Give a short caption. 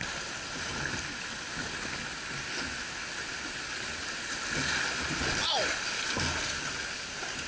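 Water rushing and sloshing along a log flume channel around a drifting log boat, a steady wash of flowing water.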